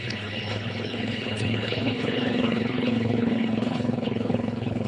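Motorised coconut grinder running with a loud, steady, fast-buzzing motor drone that grows louder about two seconds in.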